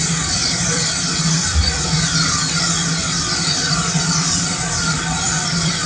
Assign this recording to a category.
Sound effects > Other mechanisms, engines, machines